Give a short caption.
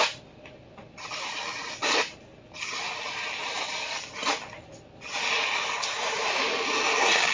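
Vintage Clyde Cutlery chef knife slicing through a hanging sheet of newspaper: four long papery hissing strokes, with short crinkles of the paper between them. It is a cut test of the freshly sharpened edge, the blade passing cleanly through the paper.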